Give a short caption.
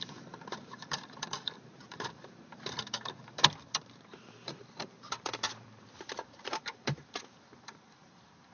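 Irregular clicks, taps and small rattles of a BMW E46 factory radio head unit's metal casing and its plug connectors being handled.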